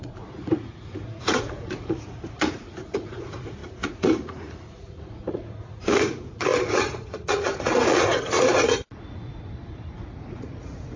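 Kaisa Villa mini deep fryer being handled: scattered clicks and knocks from its lid, then a wire-mesh frying basket clattering against the metal pot in a loud, dense run past the middle. It cuts off abruptly, leaving a faint steady background.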